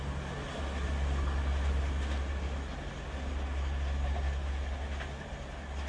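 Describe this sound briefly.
Express train under electric traction running on the line.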